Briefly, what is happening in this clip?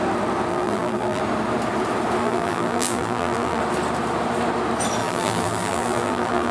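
Inside a city bus cruising at steady speed: the engine's steady drone and road and tyre noise, with a few brief clicks or rattles from the cabin.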